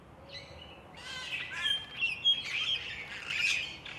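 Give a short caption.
Cape Parrots calling.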